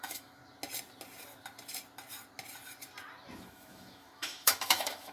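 Cutlery clinking and scraping against a ceramic plate and bowl as chopped cabbage is pushed off the plate into a mixing bowl, in scattered light clicks, with a louder cluster of clinks near the end.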